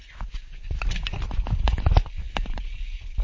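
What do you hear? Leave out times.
Irregular knocks and rubbing of a handheld camera being handled and turned about, over a low rumble.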